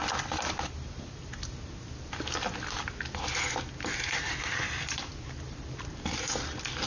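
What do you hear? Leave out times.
Glitter glue slime being stirred in a plastic cup with a silicone spatula: a dense run of sticky clicks, crackles and squelches, with the spatula scraping against the cup.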